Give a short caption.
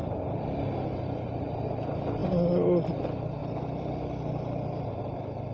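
Motor scooter running at a steady road speed, a constant low engine hum under the rush of wind and road noise.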